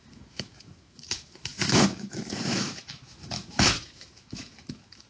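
Hands handling and opening a cardboard shipping box: scattered taps and scrapes on the cardboard, with two loud, sharp tearing rasps about one and a half and three and a half seconds in, the first drawn out for about a second.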